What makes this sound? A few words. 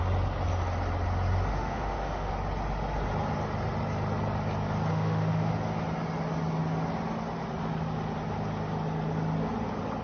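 truck engine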